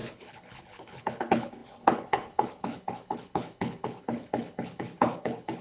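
Metal spoon stirring in a stainless steel bowl, clinking and scraping against the sides at about four strokes a second, as glue and foaming hand soap are mixed into a creamy slime base.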